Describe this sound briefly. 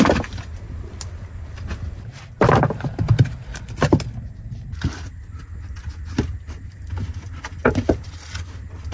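Sawn wooden log rounds dropped onto the earth floor of a log dugout.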